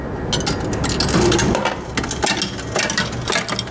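The Cavalier 96 vending machine's coin changer taking a quarter and paying out nickel change: a quick run of sharp metallic clicks and clinks from coins and the changer mechanism, starting about half a second in.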